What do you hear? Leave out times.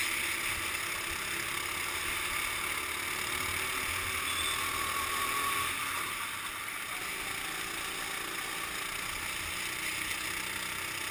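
Go-kart engine running under race load, its pitch rising and falling through the corners, with wind rushing over a helmet-mounted camera.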